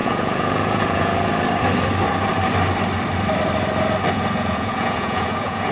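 Go-kart engine running at speed on track, heard close-up from a camera mounted on the kart. Slightly louder about a second in, then easing off a little.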